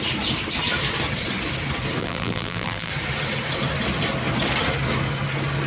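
Car driving on a rough dirt road heard from inside the cabin: a steady engine hum over tyre and road noise, with small rattles and one louder thump about four and a half seconds in.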